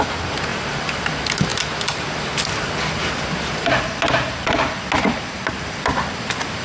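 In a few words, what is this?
bamboo chopping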